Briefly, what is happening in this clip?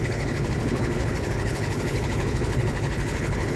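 Go-kart engine idling steadily, an even drone that holds without revving.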